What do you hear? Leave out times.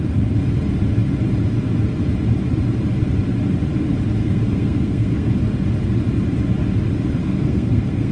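Steady low rumble inside the cabin of a Boeing 737-800 in flight: the CFM56-7B turbofan engines and air rushing past the fuselage, heard from a window seat just ahead of the wing. The level holds even throughout, with a few faint steady tones over the rumble.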